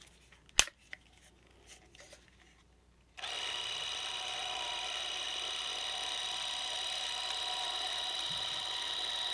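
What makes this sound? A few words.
movie camera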